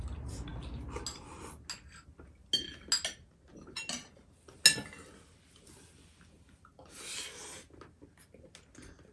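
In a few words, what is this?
noodle slurping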